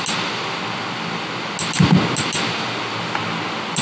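Computer keyboard keystrokes: a couple of sharp clicks near the start, a quick run of about six around two seconds in, and two more near the end, over faint room hiss.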